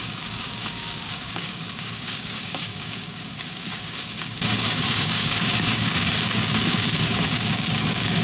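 Fried rice with ketchup sizzling in a frying pan over high heat as it is stirred and turned with a wooden spatula. The sizzling gets suddenly louder about halfway through.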